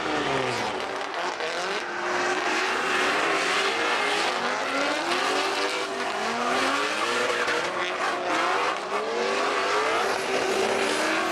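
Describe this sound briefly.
Several drift cars sliding in tandem, engines revving up and down in quick overlapping swings, with tyre squeal from wheels spinning in the slide.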